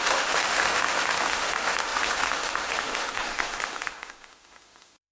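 Audience applauding, a dense clapping of many hands that dies away from about three and a half seconds in and then cuts off suddenly.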